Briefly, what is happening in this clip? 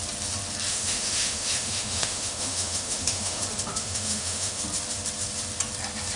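Fried rice sizzling on a flat steel teppanyaki griddle while a metal spatula and fork chop and turn it, with frequent sharp clicks and scrapes of metal on the griddle.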